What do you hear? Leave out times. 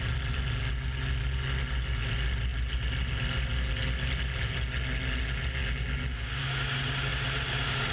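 Pitts Muscle Biplane's piston engine and propeller running steadily through aerobatic manoeuvres, heard from a wing-mounted camera with heavy air rush over the microphone.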